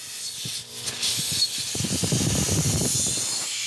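Compressed air hissing steadily from a blow nozzle into the aluminum quench blocks around hot stainless Damascus blades: the air quench that hardens the air-hardening stainless steel after heat treatment. A lower rumble joins the hiss about halfway through.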